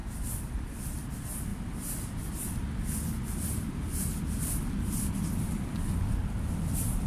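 Footsteps on a paved path at a walking pace, about two steps a second, over a low steady rumble of wind on the phone's microphone.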